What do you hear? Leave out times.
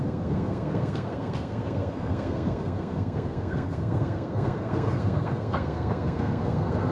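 VGF Pt-type tram heard from inside the passenger car.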